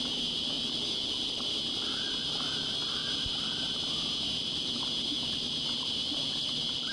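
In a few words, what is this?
cockatoo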